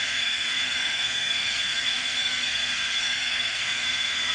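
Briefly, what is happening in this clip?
Steady in-flight noise of a Piper Cherokee's single piston engine and propeller in cruise, heard as an even hiss with a steady high-pitched whine over it.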